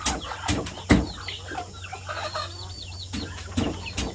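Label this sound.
chicken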